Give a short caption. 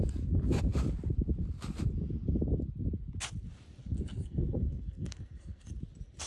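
A boot in a snowboard binding being handled on snow.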